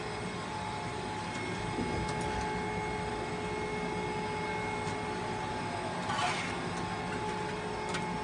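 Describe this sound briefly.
PVC sheet extrusion line running.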